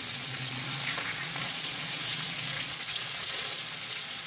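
Chicken breast piece shallow-frying in hot oil in a wok: a steady sizzle. A low hum sits under it for about the first three seconds.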